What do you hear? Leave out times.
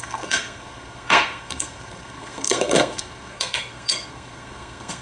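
Kitchen utensils and dishware knocking and clinking while ingredients are handled, about half a dozen sharp strikes, some ringing briefly.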